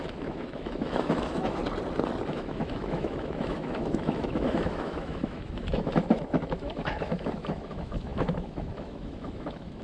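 E-bike tyres rolling over a rough gravel track, with a steady run of small knocks and rattles over wind on the microphone.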